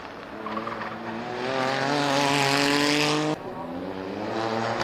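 Toyota GR Yaris race car's turbocharged three-cylinder engine running hard through a corner, with tyre squeal as it slides. A little over halfway the sound drops suddenly and the engine runs on at a lower, quieter note.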